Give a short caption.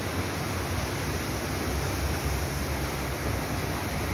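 Torrential rain pouring down steadily.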